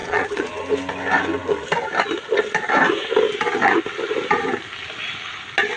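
A spoon stirring okra, tomatoes and spices frying in ghee in a cooking pot: irregular scrapes and knocks of the spoon against the pot over the sizzle of the frying.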